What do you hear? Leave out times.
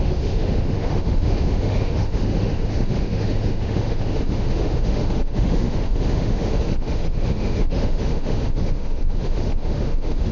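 Motorcycle riding at steady highway speed: wind rushing and buffeting on the rider's microphone over the engine's running drone.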